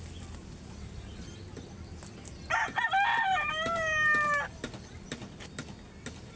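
A rooster crows once, a loud call of about two seconds that starts about two seconds in and falls in pitch at the end. Scattered light clicks come from scissors cutting plastic wrap.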